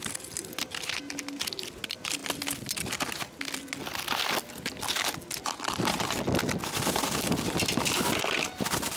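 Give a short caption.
Cardboard shipping box being opened and unpacked by hand: flaps and cardboard inserts rustling and scraping, plastic wrapping crinkling, with scattered knocks.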